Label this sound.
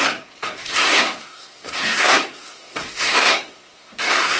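putty knife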